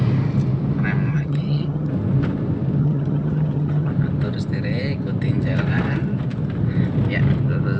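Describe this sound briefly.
Steady low hum of an automatic Toyota's engine and tyres heard from inside the cabin while driving, with indistinct voices now and then.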